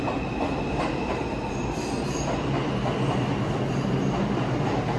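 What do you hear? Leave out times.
R142-family New York City subway train running along the track, with a continuous rumble and high wheel squeal.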